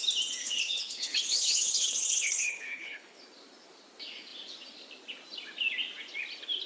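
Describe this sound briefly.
Small birds chirping and twittering in bouts of quick rising and falling notes, with a high buzzing trill now and then and quieter gaps in between.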